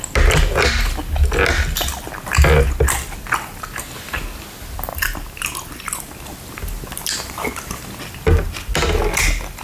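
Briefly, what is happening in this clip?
Close-up chewing and biting on bakso meatballs, with irregular short clicks and low thumps throughout.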